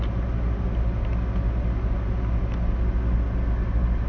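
Steady low background hum, with a few faint light clicks.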